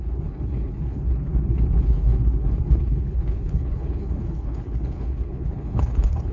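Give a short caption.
Inside a moving car's cabin: steady low rumble of the engine and tyres on the road while driving, with a few faint light knocks.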